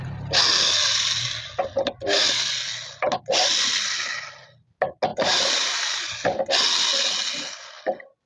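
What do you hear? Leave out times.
Cordless drill-driver backing out the screws that hold a metal faceplate to the base of a turned wooden bowl.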